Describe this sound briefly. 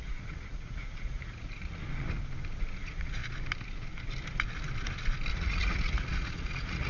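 Mountain bike rolling along a dirt track: steady tyre noise on the dirt with occasional clicks and rattles from the bike, and wind rumbling on the camera microphone.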